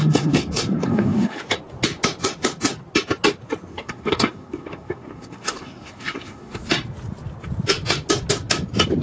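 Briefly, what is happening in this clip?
Hand hammer striking a handled punch driven into a red-hot billet of Atlantic 33 steel on an anvil, punching the eye of a rounding hammer head.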